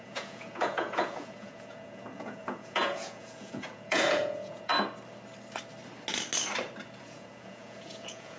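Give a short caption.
Hand tools clinking and clanking on metal bolts and the motorcycle frame during installation: an irregular series of sharp metallic knocks and rattles, some ringing briefly.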